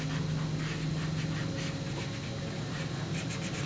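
Felt-tip marker rubbing on paper in short, repeated colouring strokes, over a steady low hum.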